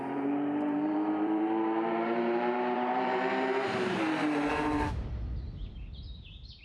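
BMW 3 Series Compact race car's engine running at high revs, its pitch climbing slowly as it accelerates, then dropping and cutting off suddenly about five seconds in. After it, a fainter wavering high-pitched squeal that fades away.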